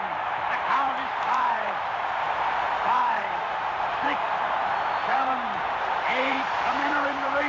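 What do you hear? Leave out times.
Archival radio broadcast of a boxing match: a man's voice calling the action excitedly over a large crowd cheering. It has the thin, muffled sound of an old recording.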